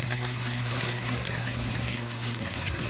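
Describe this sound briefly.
Water trickling and splashing steadily into a small garden fish pond, over a steady low hum.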